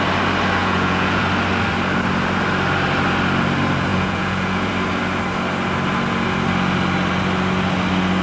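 Steady low engine hum of heavy earth-moving machinery running at a constant pace, with no change in pitch or level.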